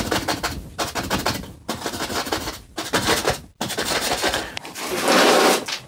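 Stiff bristle brush scrubbing oil paint onto canvas in repeated strokes, with short pauses between them. A louder, fuller rush of noise about five seconds in.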